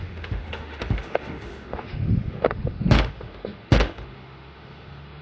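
A door apparently being shut: small knocks and clicks, then two loud bangs a little under a second apart, about two and a half seconds in.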